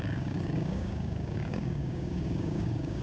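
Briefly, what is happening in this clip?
Dirt bike engines running: the rider's own bike close up, with other trail bikes of the group around it. The sound is loud and continuous.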